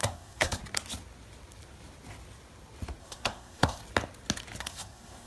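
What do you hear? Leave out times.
A tarot deck being shuffled by hand: cards knocking and slapping together in quick, sharp clicks.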